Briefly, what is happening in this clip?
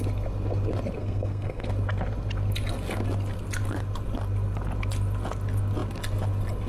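Close-miked mouth sounds of someone eating cold noodles: steady chewing with many small wet clicks and crunches, and a couple of louder slurps of noodles. A steady low hum runs underneath.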